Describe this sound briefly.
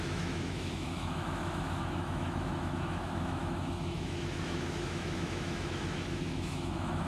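Fire truck's engine running steadily at a constant drone, powering its pump to feed the hose lines.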